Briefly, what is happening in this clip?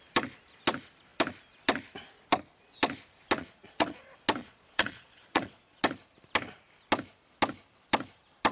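Claw hammer driving nails into wooden planks: runs of quick blows, a short lull.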